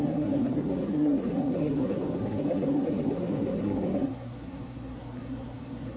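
A steady low hum of several tones with a faint regular pulse, which cuts off suddenly about four seconds in and leaves only faint hiss.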